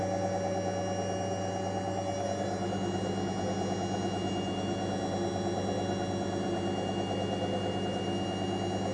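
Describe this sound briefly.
Whirlpool FL 5065 front-loading washing machine in its 600 rpm spin.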